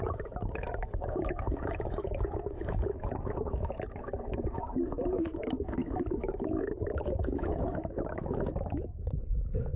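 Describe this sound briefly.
Underwater sound heard through a camera housing.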